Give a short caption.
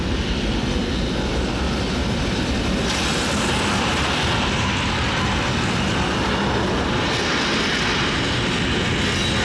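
The recorded sound of a Saturn V rocket's five F-1 first-stage engines at liftoff, played loud through a theatre's loudspeakers. It is a dense, steady rumble that holds throughout.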